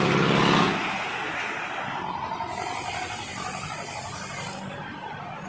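Street traffic and road noise heard from a moving bicycle. A loud burst of noise starts about a third of half a second in and lasts under a second, then the noise settles to a steady level.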